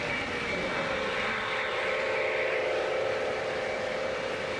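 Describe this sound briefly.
O-gauge three-rail model trains running along the track, a steady rolling noise.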